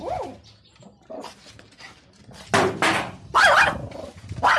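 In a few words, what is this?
dog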